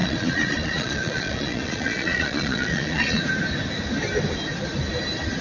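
Freight train of loaded coal cars rolling steadily past: a continuous rumble of steel wheels on rail, with a thin, steady high-pitched squeal of wheel flanges over it.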